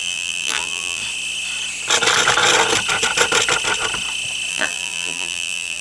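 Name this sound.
handling noise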